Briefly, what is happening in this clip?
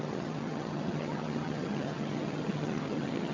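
Steady rushing noise of surf and wind on a sandy beach.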